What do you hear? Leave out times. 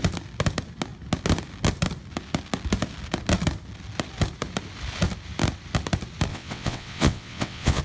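Fireworks display.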